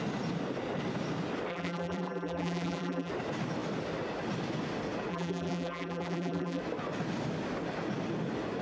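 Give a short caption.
Loaded grain train of hopper wagons rolling past at steady speed, the wheels clicking over the rail joints in a steady clickety-clack.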